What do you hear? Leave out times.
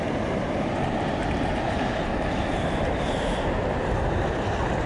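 Steady rushing noise of ocean surf breaking along the shore, even in level throughout.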